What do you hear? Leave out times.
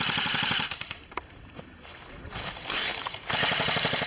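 M4-style airsoft rifle firing full-auto in three rapid bursts.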